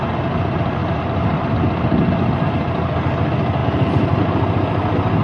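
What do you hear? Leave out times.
Semi truck's diesel engine running steadily as the truck rolls slowly, heard from the cab.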